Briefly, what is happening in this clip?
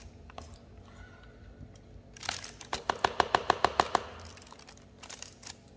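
A spatula pushes choux dough into a plastic piping bag held in a cup, with scattered ticks and two short runs of rapid clicking.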